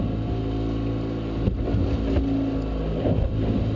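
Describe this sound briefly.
Small outboard trolling motor running steadily at a low, even speed, with a couple of brief knocks on the boat.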